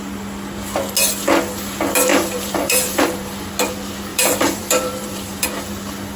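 Metal spoon stirring chopped onions in a stainless steel pot, knocking and scraping against the pot's side. There are about ten sharp clinks, irregular and roughly every half second, each with a brief metallic ring. They begin about half a second in.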